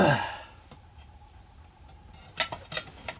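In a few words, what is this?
clock case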